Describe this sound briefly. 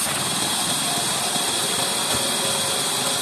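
Large vertical band saw running steadily as its blade rips lengthwise through an old reclaimed wooden beam, a continuous loud whirring hiss with no breaks.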